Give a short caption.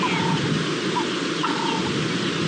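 Wild birds calling at a waterhole.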